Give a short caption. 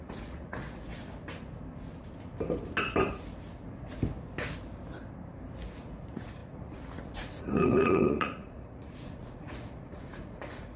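Ceramic cat bowls clinking and knocking on a wooden floor and against each other.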